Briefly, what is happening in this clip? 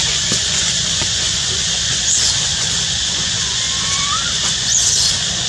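High-pitched animal squeaks.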